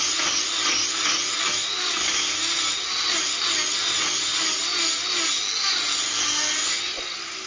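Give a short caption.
Handheld electric grinder with a trimming disc cutting a cow's hoof, its whine rising and falling in pitch as the disc bites into the horn and eases off.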